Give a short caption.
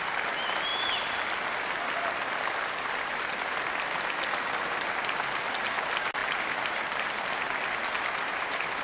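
Audience applauding steadily.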